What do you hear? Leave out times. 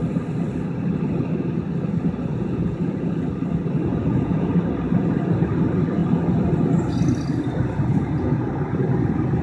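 Metalworking machine tool in a machine shop running steadily, a low mechanical hum while a turbojet prototype part is machined.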